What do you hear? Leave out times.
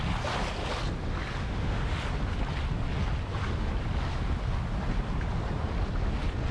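Wind buffeting the microphone over water rushing and splashing along the hull of a Westsail 32 sailboat in a blow the crew reckons near 20 knots.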